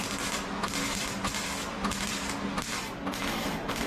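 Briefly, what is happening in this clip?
MIG welding a car's steel rocker panel.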